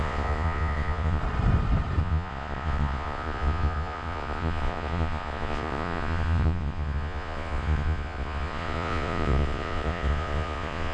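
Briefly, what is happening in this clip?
Open-top double-decker bus driving along, heard from its open upper deck: a steady, uneven low rumble with a faint whine that drifts slowly in pitch.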